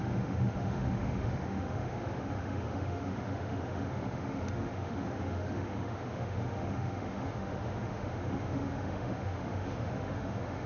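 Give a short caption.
Amtrak Coast Starlight passenger train running along the track: a steady, even rumble of wheels and cars.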